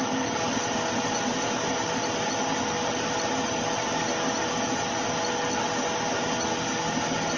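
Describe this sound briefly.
Stand mixer running steadily, its whisk beating egg whites in a stainless steel bowl. The whites are still at the foamy stage, not yet whipped to peaks.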